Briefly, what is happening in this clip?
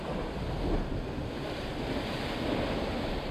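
Ocean surf breaking and washing against a rock ledge, a steady rush of water, with wind rumbling on the microphone.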